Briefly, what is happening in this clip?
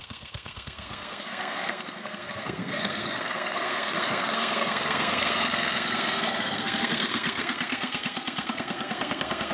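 Norton 16H motorcycle's single-cylinder side-valve engine running as it is ridden, its exhaust a rapid, even stream of beats.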